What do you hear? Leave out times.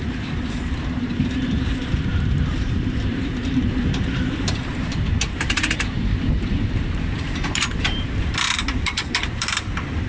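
Heritage tram running on its rails: a steady low rumble, with a scatter of sharp clicks and knocks from wheels and track.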